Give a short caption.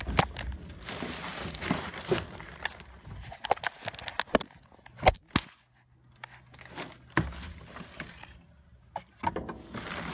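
Trash being rummaged through in a dumpster: plastic bags, bubble wrap and cardboard rustling and crinkling, with irregular knocks and clatters as boxes and plastic bottles are shifted.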